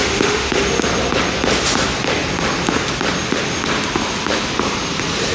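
Quick footfalls on a rubber gym floor from high-knee skipping in place, about three light foot strikes a second, stopping near the end.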